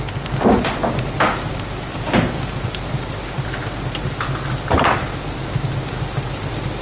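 Soft knocks and taps from a grand piano's wooden case being handled, with one louder thump about five seconds in, over a low steady hum.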